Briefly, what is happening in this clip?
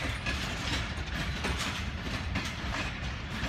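Diesel-hauled passenger train pulling out slowly: coaches rolling past with a steady low rumble, and wheels clicking over the rail joints.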